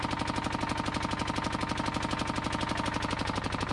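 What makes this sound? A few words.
diesel engine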